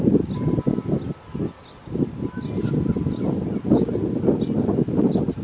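Irregular, gusty low rumble of noise on the camera's microphone, the loudest sound throughout. Behind it a small bird gives faint high chirps, repeating about one and a half times a second, and a faint steady tone starts about half a second in.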